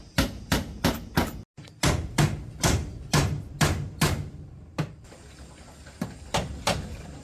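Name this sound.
wood strikes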